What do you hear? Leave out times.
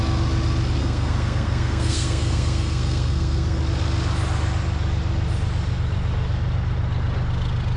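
Heavy diesel trucks idling at a level crossing with a steady low rumble.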